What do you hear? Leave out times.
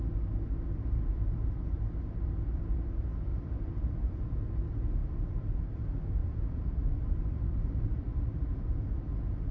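Steady low road and engine rumble inside the cabin of a moving VW Caddy, holding an even pace throughout.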